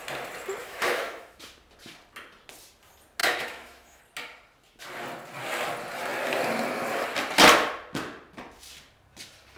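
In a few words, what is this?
skateboard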